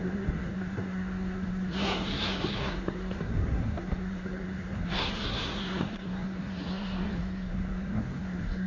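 A steady low hum, with two brief hissing swishes about one and a half and four and a half seconds in.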